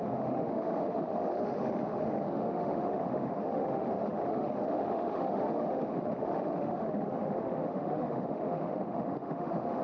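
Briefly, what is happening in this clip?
Onboard sound of a Honda CBR250R motorcycle being ridden: steady wind rush with the engine running underneath.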